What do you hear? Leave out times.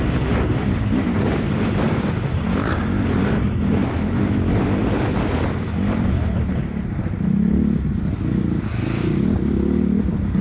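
Dirt bike engine revving up and down over and over as it is ridden hard on a dirt track, heard from on the bike, with short knocks and clatter from the bike over the rough ground.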